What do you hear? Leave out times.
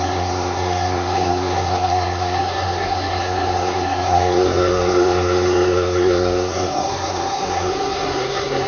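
Air-fed paint spray gun hissing as it sprays paint onto a motorcycle exhaust muffler, with an air compressor running steadily underneath.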